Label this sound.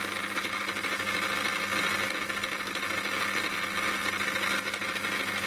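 lathe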